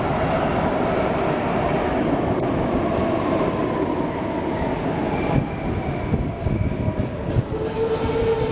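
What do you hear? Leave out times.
PATCO Speedline train pulling into a station and slowing to a stop: a rumble of wheels on rail with a whine that falls slowly in pitch as it brakes.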